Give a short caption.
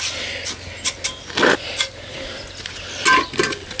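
Steel mason's trowel scraping and spreading mortar and tapping on concrete blocks: an irregular run of scrapes and sharp clicks and knocks.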